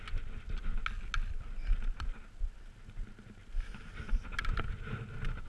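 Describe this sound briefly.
Skate skis pushing off and gliding on groomed snow in a steady rhythm of swishing strides, with a few sharp clicks of ski-pole tips planting in the snow.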